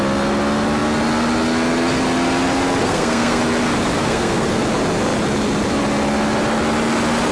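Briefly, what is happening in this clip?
Sport motorcycle engine under way at a steady cruise.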